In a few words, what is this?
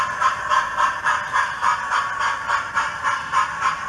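model locomotive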